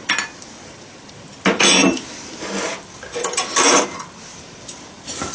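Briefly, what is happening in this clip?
Spoons clinking against stainless steel bowls and plates as people eat: several separate clinks.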